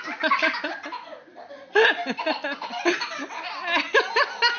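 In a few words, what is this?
baby laughter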